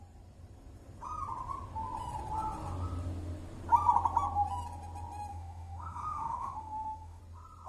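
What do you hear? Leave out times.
Zebra dove (perkutut) cooing.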